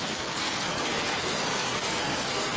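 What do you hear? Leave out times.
Heavy rain falling on wet pavement, a steady dense hiss of drops splashing on the paved surface and its puddles.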